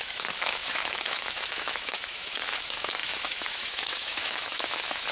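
Steady rain, with many irregular drops tapping sharply on the tarp overhead.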